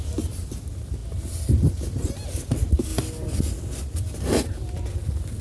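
Scratchy rustling and soft clicks of a hand stroking nursing kittens against the mother cat's fur, over a steady low rumble, with a few louder soft knocks partway through.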